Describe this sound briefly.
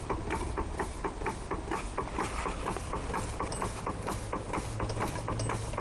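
A small 1902 Bing live-steam engine running steadily, making a quick, even ticking with each turn of its flywheel as it drives its boiler-feed water pump.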